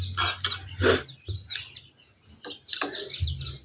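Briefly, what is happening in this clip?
Birds chirping and chickens clucking around an open-air table, mixed with close-up eating sounds: chewing and the sharp clicks of a spoon against a plate.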